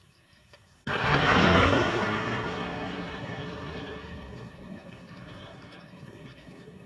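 Dump truck driving past close by: its engine and tyres come in abruptly about a second in, loudest just after, with a low engine rumble, then fade steadily as it drives away.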